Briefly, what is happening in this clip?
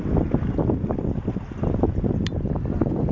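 Wind blowing across the camera microphone: a loud, gusty low rumble that buffets unevenly throughout.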